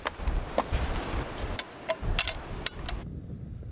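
A run of irregular clicks and knocks as a gas-canister camp stove and its metal frying pan are handled and set down on rock. The clatter stops abruptly about three seconds in.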